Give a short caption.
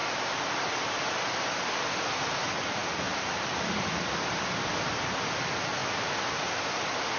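Heavy thunderstorm rain falling, a steady even hiss.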